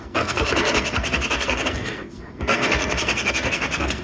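A plastic scratcher tool rubbed rapidly back and forth over the scratch-off panel of a paper lottery scratch card, scraping away the coating. It is faint and comes in two spells of quick, even strokes with a short pause between.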